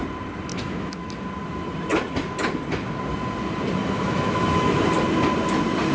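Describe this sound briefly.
PESA Elf EN63 electric multiple unit passing close by.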